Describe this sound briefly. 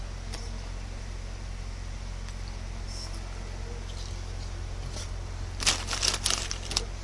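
Steady low machine hum.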